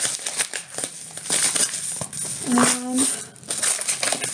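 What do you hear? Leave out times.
Yellow padded paper mailer envelope being torn open and handled, its paper crinkling and ripping in irregular bursts.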